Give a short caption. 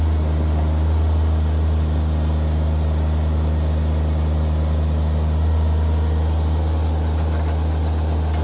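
Baumalight TRL620D mini skid steer's engine running steadily with a strong low hum while it drives a hydraulic auger boring a post hole into the ground.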